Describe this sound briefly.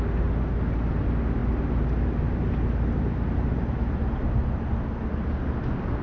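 Steady low rumble of city road traffic, with a faint engine hum in it.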